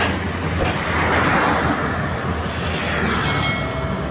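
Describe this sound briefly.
Roadside traffic noise.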